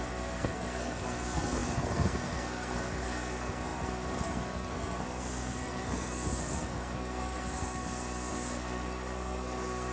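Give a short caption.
John Deere F935 front mower's small diesel engine running under load while its front loader works snow.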